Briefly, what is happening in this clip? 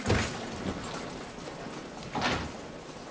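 Swinging double doors pushed open.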